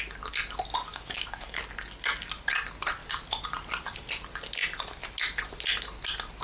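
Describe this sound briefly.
Hubba Bubba bubble gum being chewed close to the microphone.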